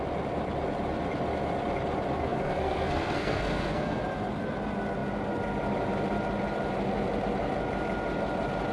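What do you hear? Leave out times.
Chicago Central diesel-electric locomotives, led by unit 8234, running under power as they move past with a coal train.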